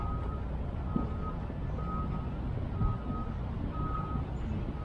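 A vehicle's reversing alarm beeping, one short steady tone about once a second, over a low rumble of engine and traffic.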